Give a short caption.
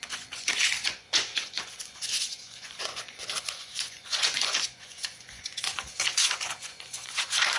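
Paper rustling and crinkling in irregular short bursts as green paper flaps in a notebook are lifted, folded and pressed flat.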